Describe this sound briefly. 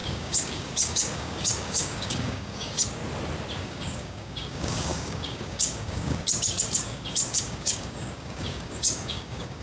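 A flock of green-headed tanagers calling: many short, high, thin chirps, coming in quick clusters of several at a time.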